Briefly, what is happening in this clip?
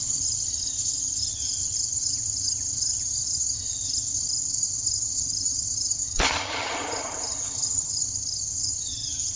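Four single shots from a Ruger Standard .22 semi-automatic pistol firing .22 Long Rifle Remington Golden Bullet rounds.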